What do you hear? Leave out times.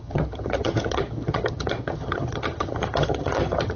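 Phillips screwdriver tightening the tensioning screw of a washing machine door seal's inner retaining band, the spring and band giving a run of quick clicks and knocks.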